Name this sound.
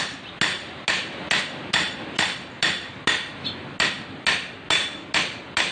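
hammer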